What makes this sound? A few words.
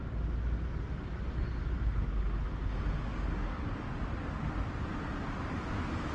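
bus engine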